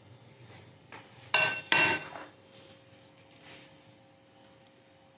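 Two sharp clinks of tableware about half a second apart, with a brief ringing tail, as a serving spoon and dishes knock together, followed by a few faint knocks.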